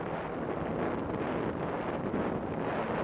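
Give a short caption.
Jet ski running at speed over open sea: steady engine drone mixed with the hiss of spray and heavy wind noise on the microphone.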